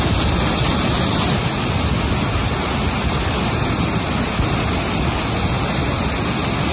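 Creek water rushing over rocks in a strong wet-season current below a waterfall, a steady, even rushing noise.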